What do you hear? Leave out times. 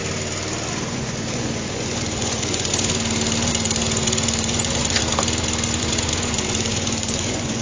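Lawn mower running steadily, its motor hum wavering a little in pitch. A constant high insect trill runs underneath.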